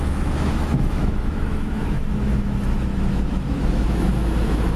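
Car driving along a street, heard from inside its cabin: a steady low rumble of engine and road noise.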